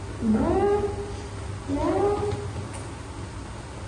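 Two short calls from a baby macaque, about a second and a half apart. Each slides up in pitch and then holds briefly, a meow-like coo.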